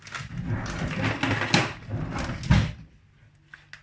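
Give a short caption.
A plastic bag of grated cheese rustling and crinkling as it is handled and the cheese is shaken and sprinkled out, with many small clicks.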